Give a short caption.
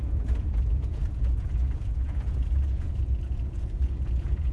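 Steady low rumble of a camper van driving slowly, heard from inside the cab.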